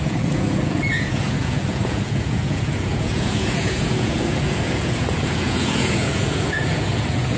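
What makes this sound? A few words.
traffic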